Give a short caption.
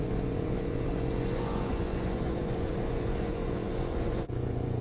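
Honda CBR250RR motorcycle engine running steadily at a light cruise, with wind and road noise.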